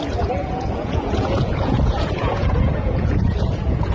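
Wind buffeting a phone's microphone in low gusts, loudest about halfway through and again near the end, over the steady rush of a shallow, rocky river.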